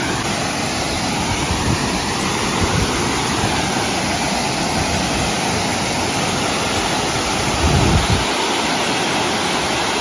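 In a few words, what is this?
waterfall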